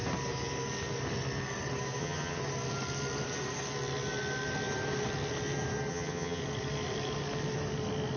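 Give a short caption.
Auto-rickshaw engines running at speed in a race: a steady, loud engine drone over rushing road noise, with a higher engine note rising and falling slowly now and then.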